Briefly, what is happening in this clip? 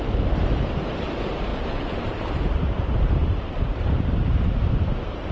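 Sea surf washing over shoreline rocks, with wind buffeting the microphone in a constant low rumble.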